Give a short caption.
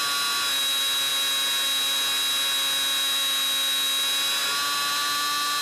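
Brushless electric motor and propeller of a Bixler 3 plane whining steadily as heard through the onboard microphone, the pitch stepping up and down a few times with throttle changes.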